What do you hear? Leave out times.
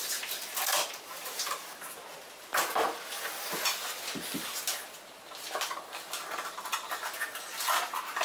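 Cardboard panels being handled and slotted together on a wooden floor: scattered taps, knocks and scrapes.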